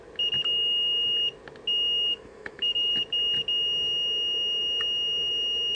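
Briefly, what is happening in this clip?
A multimeter's continuity beeper sounds one steady high tone in short, irregular beeps as the probe tips touch and slip on ground points on a circuit board.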